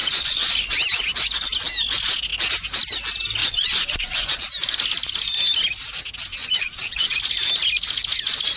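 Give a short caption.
Bird-trapping lure recording of sooty-headed bulbuls calling in agitation, mixed with a dense chatter of small birds' chirps.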